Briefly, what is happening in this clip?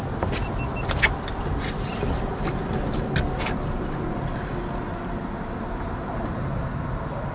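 Steady low rumble of traffic on the road bridge overhead.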